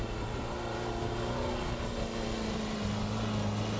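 Engine of a modified Lada Niva off-roader running as it drives through deep snow ruts. The note is steady and drops slightly about two and a half seconds in.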